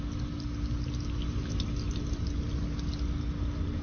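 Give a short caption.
Garden hose spraying water onto a stainless steel fish-cleaning table and a catfish carcass, splashing and trickling, with a steady hum underneath.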